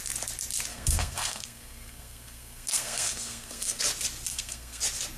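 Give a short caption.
Clear plastic brush packaging crinkling and rustling as makeup brushes are handled and taken out.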